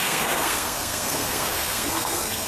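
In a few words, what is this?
sea waves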